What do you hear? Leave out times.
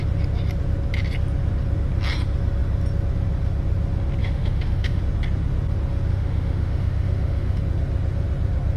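Steady low rumble with a constant mid-pitched hum, from shop background noise; the engine itself is not running.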